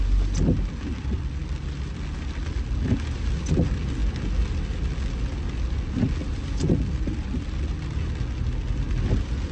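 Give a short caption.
Car driving on a wet road: a steady low road and tyre rumble.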